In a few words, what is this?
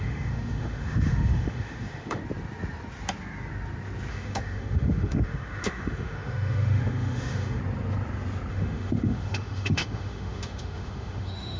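machete chopping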